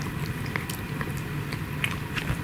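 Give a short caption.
A cat chewing pieces of sashimi taken from fingers: faint, irregular wet smacks and clicks of its mouth.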